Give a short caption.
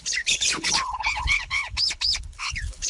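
Several birds calling and singing over one another: quick rising and falling whistled notes.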